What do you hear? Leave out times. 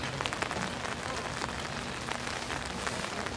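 Steady rain falling, with scattered sharp drop hits.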